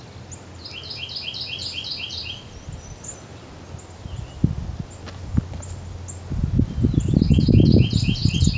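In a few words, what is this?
songbird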